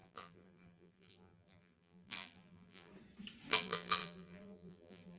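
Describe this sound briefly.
Metal spoon and fork clinking against ceramic plates while eating: a handful of sharp, separate clinks.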